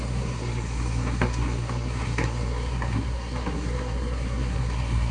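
Kobelco hydraulic excavator's diesel engine running steadily as the boom and bucket move, with a few light clicks and knocks scattered through.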